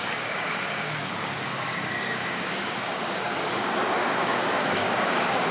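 Steady sizzling from egg, cheese and toast frying on a flat-top griddle, growing somewhat louder about four seconds in.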